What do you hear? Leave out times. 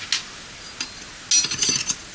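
Stainless-steel knives and shears clinking and tapping, several strikes ringing briefly.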